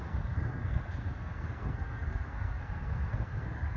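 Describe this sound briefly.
Wind buffeting the microphone of a camera moving along with a group of road cyclists: a steady, loud, low rumble with no distinct events.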